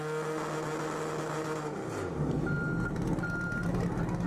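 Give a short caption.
Portable fire pump engine running at low revs.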